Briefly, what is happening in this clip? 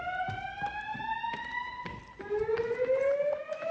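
Fire alarm voice-evacuation speakers sounding the whoop evacuation tone.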